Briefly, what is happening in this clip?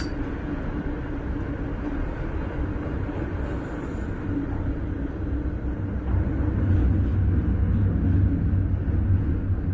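MTR M-train electric multiple unit running through a tunnel, heard from inside the passenger car: a steady rumble of wheels on rail under a constant hum.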